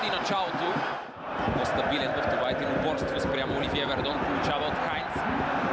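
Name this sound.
crowd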